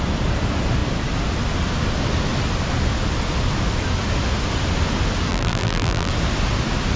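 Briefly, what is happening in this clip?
Tegenungan Waterfall pouring into its plunge pool: a loud, steady rush of falling water.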